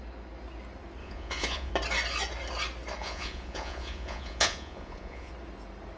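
Metal spatula stirring and scraping in a steel kadhai as turmeric and red chilli powder are mixed into hot oil and butter. The scraping starts about one and a half seconds in, and there is a sharp clink of metal on metal near five seconds.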